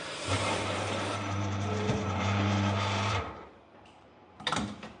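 Spring lever espresso machine purging its group head: water hissing out of the group with a steady hum for about three seconds, then cutting off. A few short clicks near the end.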